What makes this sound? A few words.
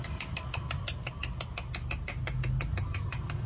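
clicking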